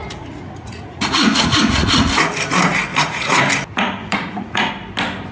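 Hand hacksaw cutting through a small round piece of hardwood in rasping back-and-forth strokes, about two a second, starting about one and a half seconds in.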